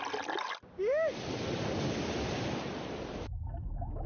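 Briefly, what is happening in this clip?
Heavy surf.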